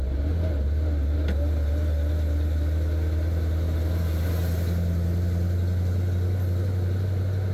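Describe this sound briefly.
1970 Chevy C50 dump truck's engine running under way, heard from inside the cab.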